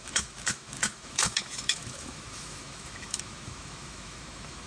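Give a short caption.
Large bush knife chopping down into a stick of firewood held upright, splitting it into kindling.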